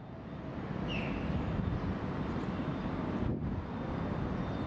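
Rumble of a departing R142 subway train fading down the elevated steel track, blended with steady street traffic noise. A brief high squeal comes about a second in.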